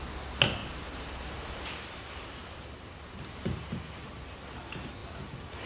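One sharp snip about half a second in as steel concave branch cutters bite through a stub on a maple bonsai trunk, followed by a few faint small clicks of a metal tool working among the branches.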